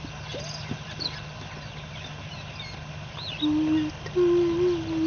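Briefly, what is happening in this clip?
Birds chirping faintly with scattered short calls over a steady low hum.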